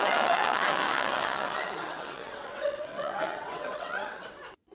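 Laughter with wavering pitch that cuts off suddenly near the end.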